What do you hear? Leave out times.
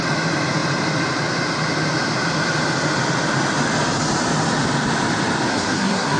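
Coleman Mach RV roof air conditioner's blower fan running steadily, pushing warm air from its electric heat out of the ceiling vent.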